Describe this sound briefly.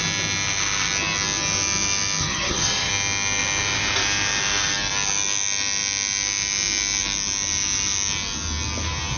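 Cordless electric hair clippers buzzing steadily. The high hiss swells and fades as the blades cut through hair.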